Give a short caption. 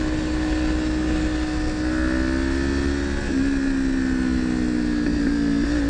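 Kawasaki Ninja 400 parallel-twin engine running at a steady pitch in low gear.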